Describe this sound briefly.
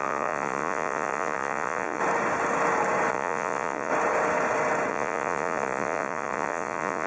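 Large farm tractor's diesel engine working hard under load as it pulls a loaded hooklift container trailer through deep mud.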